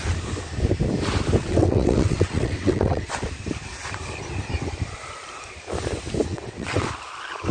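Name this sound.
wind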